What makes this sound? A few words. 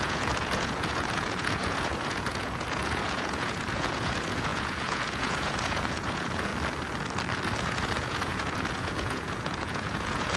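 boat wind noise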